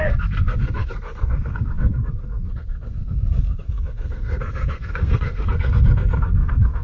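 A hunting dog panting quickly and steadily close to the microphone.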